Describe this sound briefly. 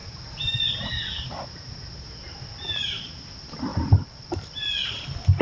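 A young American black bear pawing at a hanging plastic feeder.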